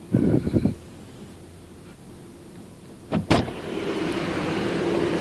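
A few dull knocks, then a sharp click, after which a car's small electric motor switches on and runs with a steady whirring hum.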